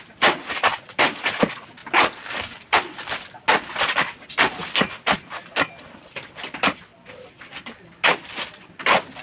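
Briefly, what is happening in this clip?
Steel shovel scraping and scooping hand-mixed concrete on a bare floor.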